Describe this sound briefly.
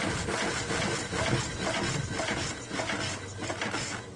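McCormick-Deering Model M 1.5 hp throttle-governed single-cylinder engine running with a rapid metallic clatter.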